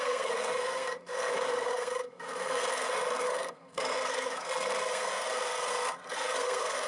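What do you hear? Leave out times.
Wood lathe hollowing a spinning wooden goblet blank with a gouge.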